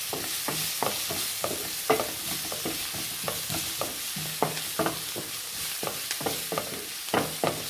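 Sliced onions sizzling in oil in a frying pan over high heat, stirred with a wooden stick that scrapes and knocks against the pan a couple of times a second.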